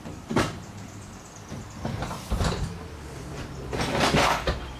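Several scattered knocks and bumps, about five in all, the loudest a pair near the end.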